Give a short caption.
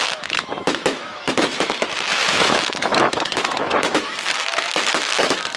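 Fireworks display: dense, continuous crackling and bangs from bursting shells and rising comets.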